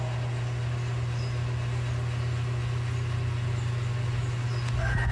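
NSS 700 mm four-blade hanging ceiling fan running steadily, a low motor hum under an even rush of air. Near the end a brief pitched call and a couple of low knocks sound over it.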